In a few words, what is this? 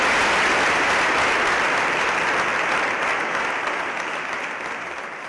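audience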